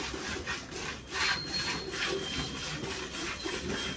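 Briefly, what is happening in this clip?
Milk squirting by hand from a Holstein Friesian cow's teats into a steel pail, in a steady rhythm of short hissing squirts.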